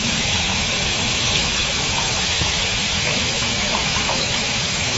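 Potato sticks deep-frying in a pan of hot oil, a steady sizzling hiss; the chips are nearly done.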